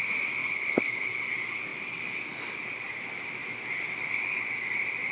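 Crickets singing at night in a steady, unbroken chorus, with one soft click about a second in and a few faint, brief high-pitched sounds.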